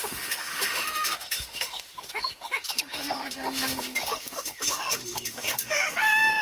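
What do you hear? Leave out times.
Chickens clucking.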